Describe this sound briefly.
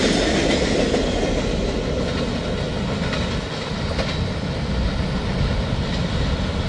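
Freight cars of a passing mixed manifest train rolling by at speed, a steady loud rumble and clatter of wheels on the rails.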